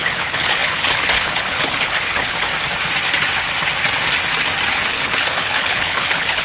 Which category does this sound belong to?
Sound effects > Natural elements and explosions